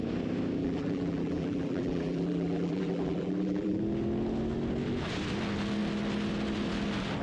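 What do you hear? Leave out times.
Sport motorcycle engine heard from the rider's seat, accelerating and cruising.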